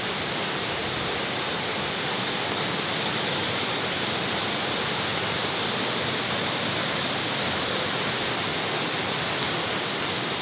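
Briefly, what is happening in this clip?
Muddy floodwater rushing across a paved road in a steady, even rush, growing gradually a little louder.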